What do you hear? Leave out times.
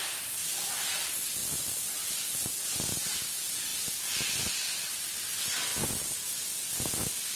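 Compressed-air gravity-feed spray gun hissing steadily as it sprays a coating onto a motorcycle fuel tank.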